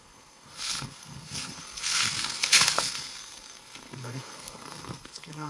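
Dry forest litter and brush crunching and rustling as a hiker pushes through undergrowth, in uneven bursts, the loudest about one and a half to two and a half seconds in with a sharp click.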